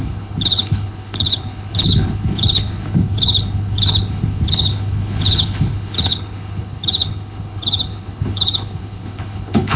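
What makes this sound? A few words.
cricket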